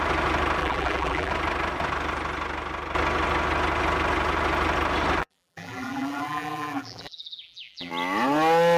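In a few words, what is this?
cow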